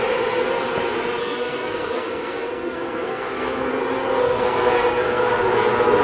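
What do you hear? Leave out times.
A field of winged micro sprint cars racing on a dirt oval, their high-revving 600cc motorcycle engines rising and falling in pitch as they go around.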